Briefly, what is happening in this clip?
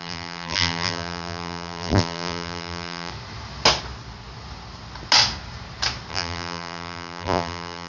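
About six sharp clicks and taps at irregular intervals.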